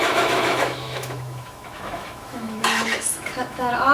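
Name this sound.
sewing machine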